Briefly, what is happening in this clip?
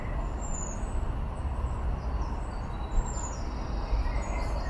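Songbirds chirping and trilling on and off in riverside trees, over a faint low rumble.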